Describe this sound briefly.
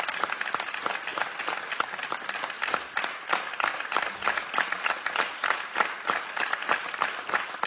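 Concert audience applauding.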